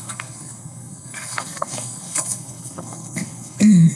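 Paper rustling and soft handling clicks as the pages of a paperback picture book are turned. Near the end a woman makes one brief vocal sound that falls in pitch, and it is the loudest sound.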